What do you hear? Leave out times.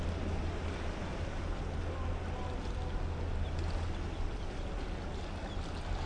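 Steady low rumble and rushing water of a boat under way, with wind on the microphone.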